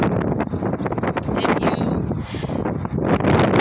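Wind buffeting a phone's microphone: a loud, uneven rumble with scattered knocks and crackles.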